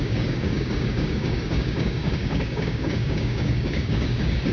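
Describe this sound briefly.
CSX freight train's cars rolling past: steady noise of steel wheels on the rails.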